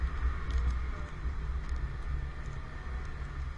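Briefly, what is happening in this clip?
Riding a motorcycle in town traffic: steady wind buffeting on the microphone over the engine and road noise.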